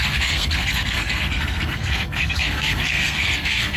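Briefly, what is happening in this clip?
A large flock of gulls calling all at once, a dense, continuous din of squealing cries. A steady low rumble runs underneath.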